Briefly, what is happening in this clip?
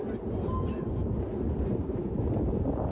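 Narrow-gauge light railway train running steadily, heard from aboard a carriage: a continuous rumble of the running gear with the wheels clicking over the rail joints.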